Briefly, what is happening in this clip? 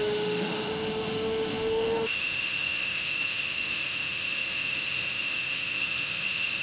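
Fighter jet engines running on the ground.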